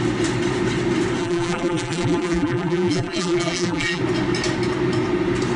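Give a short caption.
Steady low rumble of commercial kitchen equipment, such as the range's exhaust hood fan, runs throughout.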